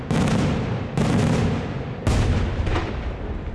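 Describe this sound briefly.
Daylight fireworks.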